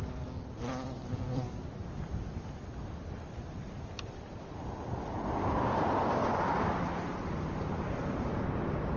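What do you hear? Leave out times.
Crickets trilling steadily on one high note over a low rumble.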